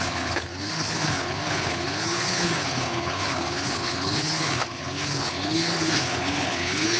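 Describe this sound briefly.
Petrol brush cutter running as it cuts grass and weeds, its engine pitch rising and falling over and over as the throttle is worked.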